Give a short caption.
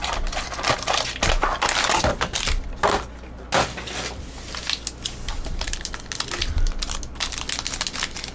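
Foil trading-card pack wrappers crinkling and rustling as the packs are lifted out of the box and handled, in irregular crackles.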